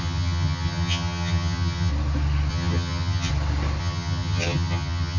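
A steady low hum with a few light clicks, the sharpest about four seconds in.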